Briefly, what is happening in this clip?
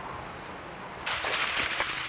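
Steady hiss.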